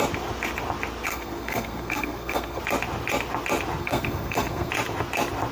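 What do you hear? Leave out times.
Mini Archimedes push drill worked by hand, its collar sliding up and down the spiral shaft to spin the bit into wood.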